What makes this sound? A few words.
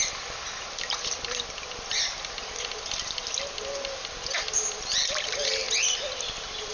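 songbird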